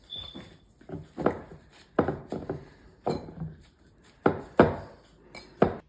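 Hands in plastic gloves kneading a wet kishk mixture of bulgur, jameed and yogurt in a bowl: irregular squelching, slapping strokes, about two a second.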